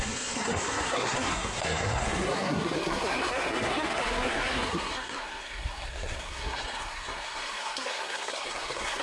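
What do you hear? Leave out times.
Creek water rushing and splashing around a kayak being paddled down a shallow riffle. Irregular low bumps run under the water noise.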